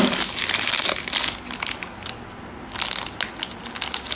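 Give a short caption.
Clear plastic bags crinkling and rustling as they are handled, with a few sharp knocks scattered through.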